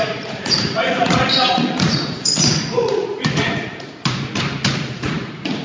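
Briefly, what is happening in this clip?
Basketball bouncing on a hardwood gym floor in a pickup game: irregular dribbles and thuds, with players' voices calling out over them.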